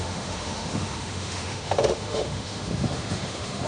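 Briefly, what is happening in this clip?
Knocks and light scrapes of an emptied plastic lead-acid battery case being handled and scrubbed on a concrete ledge.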